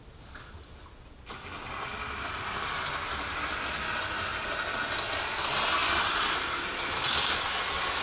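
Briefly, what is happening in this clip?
HO-scale model locomotive running around the track oval.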